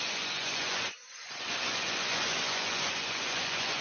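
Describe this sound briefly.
Hand-held angle grinder with a cutting disc grinding a circular groove into a marble slab.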